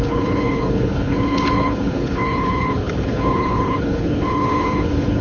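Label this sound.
forklift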